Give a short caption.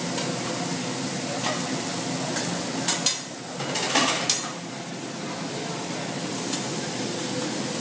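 Food sizzling on a hibachi flat-top griddle while a cook stirs and chops noodles and vegetables with two metal spatulas, the blades scraping and clicking irregularly against the steel.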